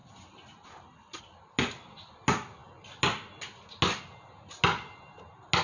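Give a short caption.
Basketball being dribbled on hard ground.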